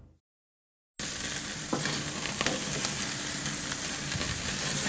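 Chicken pieces sizzling on a gas grill, starting about a second in, as fat drips onto the flame and flares up. A few clicks of metal tongs shifting the pieces about two seconds in.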